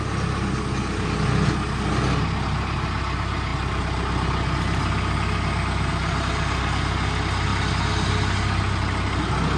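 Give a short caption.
Kubota tractor's diesel engine running while it carries a heavy log on its front-loader forks.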